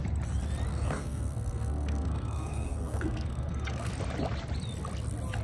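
Hooked trout splashing and thrashing at the lake surface, over a steady low rumble.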